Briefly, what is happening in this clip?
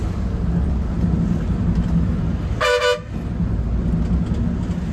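Bus running with a steady low engine drone.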